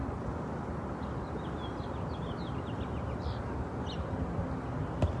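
Steady low outdoor background rumble with small birds chirping several times in the middle, and a single sharp smack of a volleyball being hit near the end.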